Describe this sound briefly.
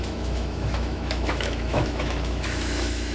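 A few sharp knocks and clacks of things being moved while someone rummages for an item out of view.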